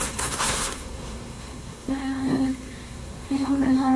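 A woman humming two short, steady, level-pitched "mm"s while thinking, the second running into her next words, with a light rustle of things being handled in the first second.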